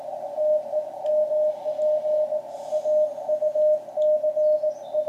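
Morse code (CW) from the other station, heard through an amateur radio transceiver on the 40-metre band: a single tone of about 600 Hz keyed on and off in dots and dashes, over a hiss of band noise.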